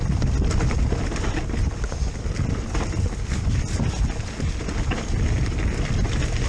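Wind buffeting the camera microphone over the rumble and rattle of a Giant Stance E+ electric mountain bike riding fast down a dirt forest trail, with frequent short knocks as it hits bumps and a louder knock near the end.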